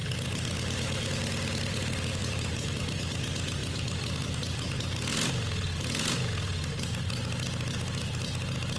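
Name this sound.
motorcycle engine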